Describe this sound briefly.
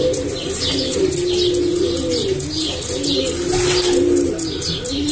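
Domestic pigeons cooing in a loft: repeated low, drawn-out coos, several overlapping, with faint high chirps above them.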